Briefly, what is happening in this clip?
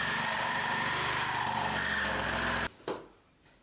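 Knocks and clatter of wooden boards and tools being handled.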